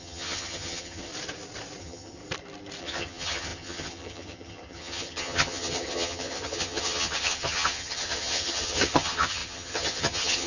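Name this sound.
plastic bag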